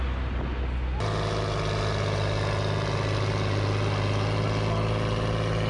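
Tractor diesel engine running hard under heavy load, pulling a brake sled, a loud steady drone. About a second and a half in the sound switches abruptly to a higher, fuller engine note.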